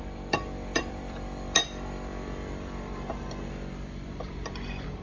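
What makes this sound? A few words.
cutlery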